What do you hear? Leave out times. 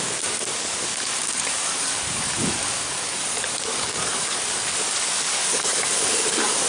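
Hot oil sizzling steadily in an aluminium pot around whole tomatoes, with a few faint pops and ticks scattered through it.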